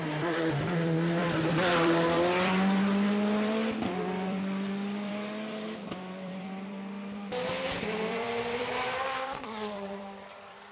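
Hill-climb race car engine running at high revs under hard acceleration. The engine note climbs and then drops sharply several times, and fades away near the end.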